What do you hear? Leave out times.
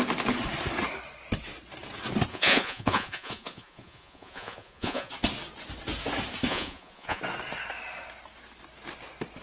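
Irregular knocks, clicks and crinkling from cardboard hobby boxes and their plastic wrap being handled, with some indistinct low talk.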